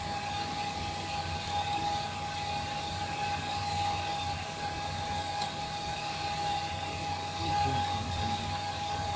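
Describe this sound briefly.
Steady machine hum with a constant high-pitched whine, with a few faint clicks from turning the GPS unit's knob and pressing its buttons.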